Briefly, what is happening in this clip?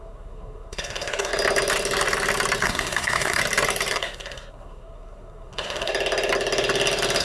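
Bowl gouge taking roughing passes across an out-of-round maple burl spinning on a wood lathe: an interrupted cut, the gouge striking the burl's high spots with a rapid clatter of ticks.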